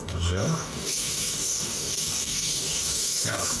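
Bathroom sink tap running, a steady rush of water for about three seconds that stops just before the end.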